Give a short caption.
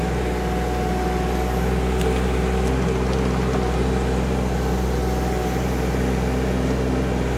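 KYMRON ZX22D mini excavator's diesel engine running steadily as the machine digs.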